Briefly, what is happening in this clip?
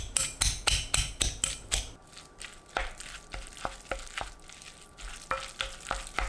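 Stainless-steel potato masher pressing peeled hard-boiled eggs in a glass bowl.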